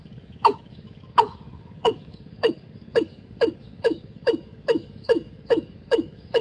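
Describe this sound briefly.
Watercock calling.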